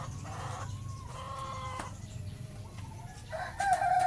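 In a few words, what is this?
rooster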